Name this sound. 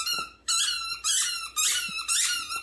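squeaky toy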